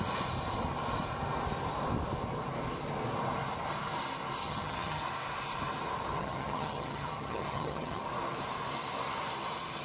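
Twin turboprop engines of a CASA C-212 military transport running steadily on the ground, a continuous engine noise with a whine on top.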